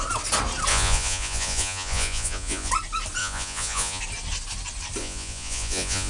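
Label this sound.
dog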